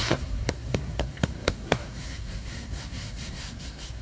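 Deck of tarot cards being shuffled by hand: a short rush of sliding cards, then a run of soft card clicks about four a second that fades out over the first two seconds, with fainter ticks after.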